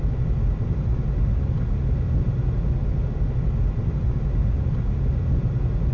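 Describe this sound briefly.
Steady low rumble of a car driving at road speed, heard from inside the cabin: engine, tyre and road noise.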